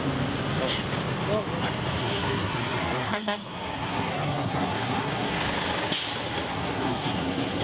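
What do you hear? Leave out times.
Indistinct chatter of a group of people outdoors.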